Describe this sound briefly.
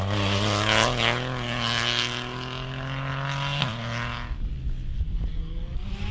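Rally car engines revving hard on a stage, the pitch climbing and dropping repeatedly with gear changes as cars pass, in several passes cut one after another.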